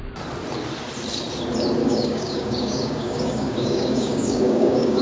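Small birds chirping: many short, quick, high calls, starting about half a second in, over a steady low background hum.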